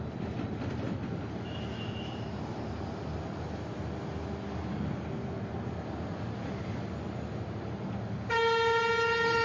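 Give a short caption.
Steady road and engine noise of a vehicle moving through city traffic.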